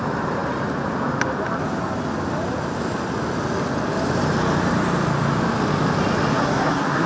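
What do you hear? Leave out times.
Steady city street traffic noise from passing vehicles.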